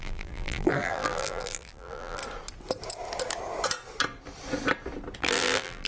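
Metal clinking and scraping of a wrench being worked on a steel nut. Near the end come two short, loud bursts of an impact wrench hammering the overtightened nut loose.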